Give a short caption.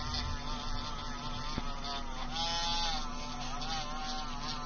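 Handheld rotary tool spinning a small wheel against a bare diecast metal car body: a high buzzing whine over a scratchy hiss, its pitch dipping and recovering a few times as the wheel is pressed onto the metal.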